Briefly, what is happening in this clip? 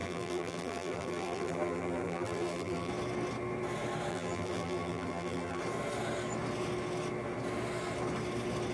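Benchtop drill press running steadily as a small bit is fed again and again into a wooden board, drilling a row of small peg holes: a constant motor hum, with the cutting noise coming and going at each hole.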